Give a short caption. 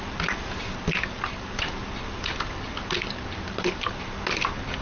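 Keys of a computer keyboard being tapped.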